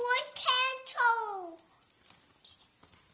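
A young child's high voice singing held, wordless notes that slide downward, for about two seconds. After that the voice stops and only faint small sounds remain.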